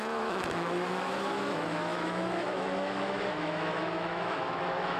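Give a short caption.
Race car engine running hard at high revs.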